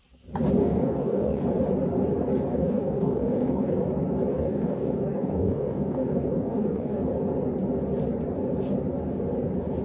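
Motorized canvas spinner switching on about half a second in and running steadily, a low whir as it spins the wet acrylic pour.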